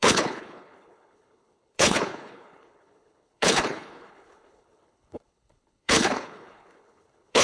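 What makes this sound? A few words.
carbine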